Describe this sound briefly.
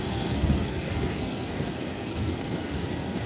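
Heavy rain beating on a car's roof and windscreen, heard from inside the cabin, over the car's engine running as it drives slowly.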